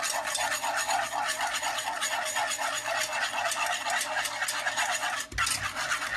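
Wire whisk beating heavy cream and passion fruit pulp in a small saucepan, the wires clicking and scraping against the pan in quick, even strokes, several a second, with a short break about five and a half seconds in.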